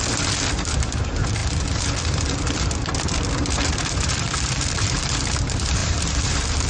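Heavy rain beating on a moving car's windshield and roof, heard from inside the cabin, over a steady low rumble of tyres on the wet highway.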